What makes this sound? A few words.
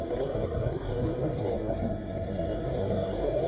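vehicle horn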